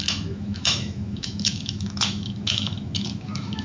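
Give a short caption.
Hands unpacking sweets. First a run of sharp plastic clicks and small rattles as a toy candy dispenser is opened and coated chocolate candies are tipped out.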